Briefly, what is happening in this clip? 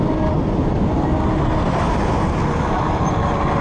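Steady wind and road rumble from riding a bicycle fast down a rough dirt road, heard on a camera carried on the bike.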